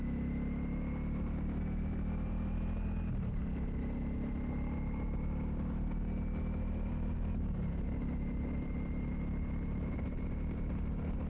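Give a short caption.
Motorcycle engine running under way, a steady drone whose pitch climbs slowly and drops back a few times, as at gear changes.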